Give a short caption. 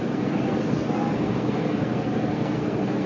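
Samsung front-loading washing machine running with its drum spinning, giving a steady motor hum with no knocking or change in pitch.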